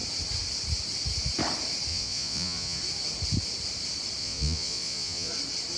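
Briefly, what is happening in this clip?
Steady high insect drone, with a few dull knocks of padel play on the court.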